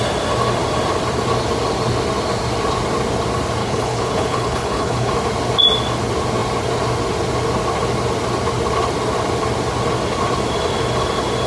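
A steady low mechanical hum, even throughout, with one brief high-pitched chirp about halfway through.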